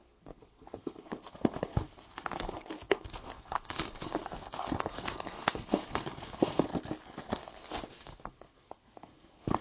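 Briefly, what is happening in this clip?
Plastic shrink wrap crinkling and tearing as it is stripped off sealed trading-card boxes, mixed with light knocks of the cardboard boxes being shifted and restacked. The crackling comes in several runs.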